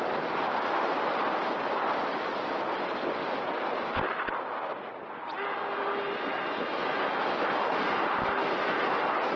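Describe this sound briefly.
Wind rushing over the onboard camera of a Mini Talon RC plane in flight, with the steady hum of its electric motor and propeller underneath.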